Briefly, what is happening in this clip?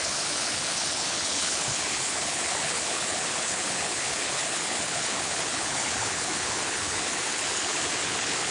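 Waterfall pouring steadily: an even, loud rush of falling water.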